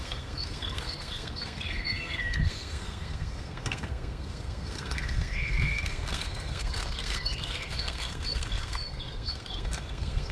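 Outdoor ambience: a steady low wind rumble on the microphone, with birds calling in short chirping phrases three times and a high repeating chirp in the background. A couple of light knocks come about two and a half and five and a half seconds in.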